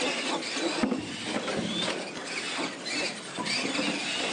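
Brushed electric motors and gearboxes of RC monster trucks whining as they race, the pitch rising and falling repeatedly as the drivers work the throttle.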